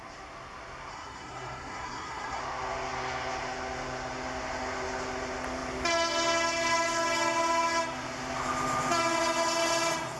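WDP4 diesel locomotive's EMD two-stroke engine working under load as it approaches with its passenger train, growing steadily louder. Its horn sounds twice: a blast of about two seconds some five and a half seconds in, then a shorter one near the end.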